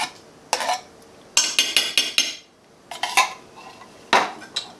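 Metal spoon scraping and clinking against a tin can while condensed soup is spooned out, in scattered strokes with a quick run of taps about two seconds in.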